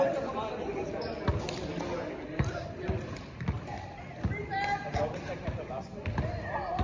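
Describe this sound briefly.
Players' indistinct chatter echoing in a gymnasium.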